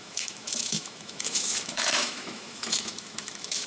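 A small SMD LED being picked out of its plastic carrier tape by hand: a series of small sharp clicks and crinkles, with a short rasp of the cover tape peeling about two seconds in.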